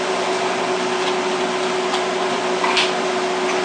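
Steady mechanical hum of a running kitchen fan or motor, with a few light clicks as a plastic spice jar is opened, the sharpest about three seconds in.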